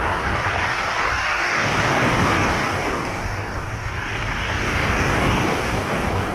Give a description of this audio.
Binaural recording of waves on a pebbly beach. Binaural recording made with DPA 4560 on a Tascam DR 100 MK III.